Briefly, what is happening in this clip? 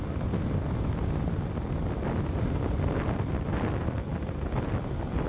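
Yamaha Fazer motorcycle riding at speed, its engine running under steady wind noise buffeting a tank-mounted camera's microphone.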